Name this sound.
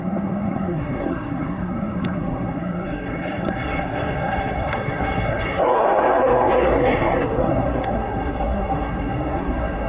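train horn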